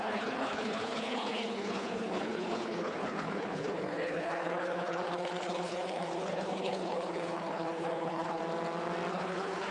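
Engines of several super mini late model race cars running on track together, their pitch bending up and down as they drive past.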